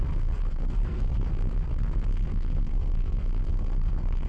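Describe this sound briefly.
Loud, steady low rumble of an Airbus A380 in flight or on the takeoff run, heard inside the passenger cabin: jet engine and airflow noise.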